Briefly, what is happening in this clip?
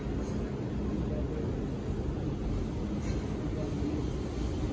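MTR Tsuen Wan Line electric train rolling slowly on depot tracks: a steady low rumble with a constant hum and scattered sharp clicks from the wheels on the rails.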